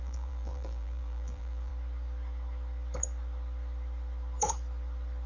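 A few sharp computer keyboard clicks, spaced irregularly about a second apart, as a number is typed in, over a steady low electrical hum. The last click, near the end, is the loudest.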